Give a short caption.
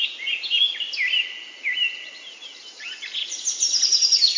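Birds singing.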